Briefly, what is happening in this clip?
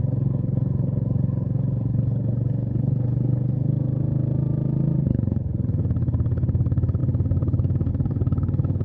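Royal Enfield Classic 350's single-cylinder engine running steadily under way on a dirt track.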